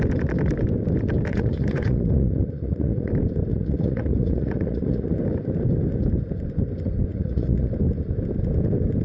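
Wind buffeting the microphone of a roof-mounted camera on a moving vehicle, a loud steady rumble. A quick clicking rattle runs through the first two seconds, with scattered fainter clicks after.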